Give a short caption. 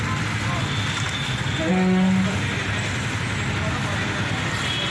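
Steady street and traffic noise with background voices.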